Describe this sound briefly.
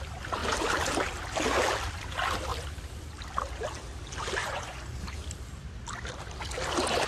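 Footsteps wading through shallow creek water.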